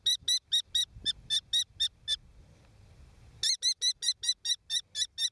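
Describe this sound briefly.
Common kestrel nestlings calling a high-pitched, rapid kee-kee-kee series.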